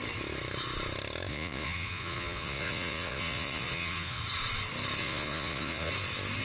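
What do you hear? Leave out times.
Dirt bike engine revving up and down while riding across sand dunes, under a steady rushing noise.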